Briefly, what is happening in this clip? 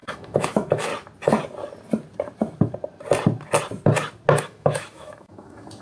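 Kitchen knives chopping carrots and other vegetables on wooden cutting boards.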